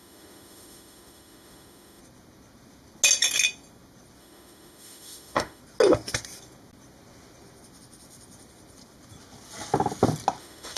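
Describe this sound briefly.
A metal spoon stirring dry flour and oats in a ceramic mixing bowl, scraping and clinking against the bowl in irregular strokes. A few separate sharp knocks come before the stirring starts.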